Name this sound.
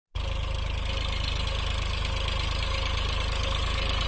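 tractor engine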